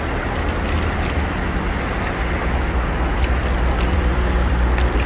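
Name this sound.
pouring water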